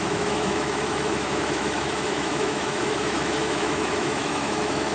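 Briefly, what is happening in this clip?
Heavy-vehicle diesel engine running steadily.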